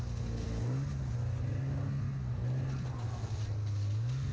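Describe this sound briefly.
Snowmobile engine running under way.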